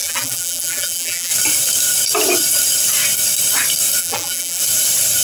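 Garlic cloves sizzling faintly in hot oil in a stainless steel pan, with a few scrapes of a perforated metal spoon stirring them.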